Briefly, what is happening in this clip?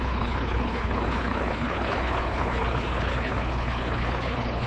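Diesel truck engine idling with a steady low hum that grows louder as it is approached.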